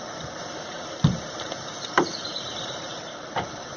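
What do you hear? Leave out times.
Handheld gas torch hissing steadily as it heats a copper pipe joint for soldering, with scattered light clicks and knocks of metal being handled.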